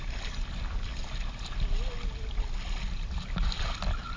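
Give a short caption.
Wading through shallow water.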